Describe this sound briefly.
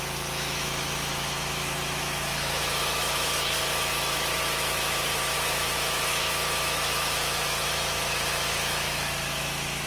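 John Deere GT245 lawn tractor's 22-horsepower Kawasaki V-twin running steadily on its repaired ignition module.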